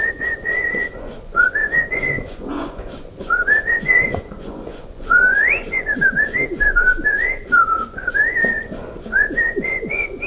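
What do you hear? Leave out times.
Whistling: a long, wandering run of short sliding notes, rising and falling, with hardly a break.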